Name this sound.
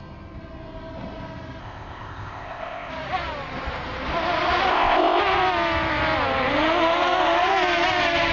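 drone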